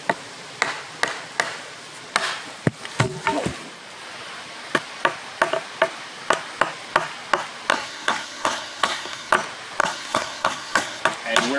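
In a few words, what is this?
hatchet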